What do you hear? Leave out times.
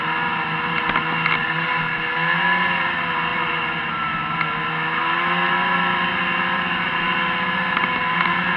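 Snowmobile engine running steadily at trail-riding speed.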